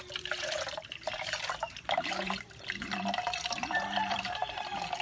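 Alcohol vinegar being poured from a bottle into a plastic measuring jug, a splashing trickle in uneven spurts.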